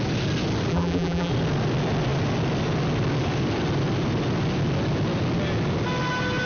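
Loud, steady running of the Honda Win motorcycle's engine amid dense scooter and motorbike traffic. A horn honks near the end, held for just under a second.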